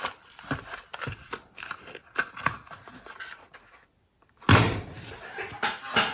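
Cardboard ammunition box and its plastic cartridge tray being handled: rustling and scraping as the tray slides in and the flap is tucked shut, then a loud thump about four seconds in as the box is set down on a wooden table, followed by a few small knocks.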